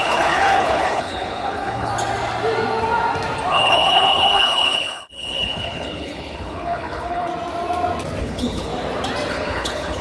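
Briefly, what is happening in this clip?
Futsal ball being kicked and struck on an indoor court, echoing in a large sports hall, with indistinct shouting from players and spectators.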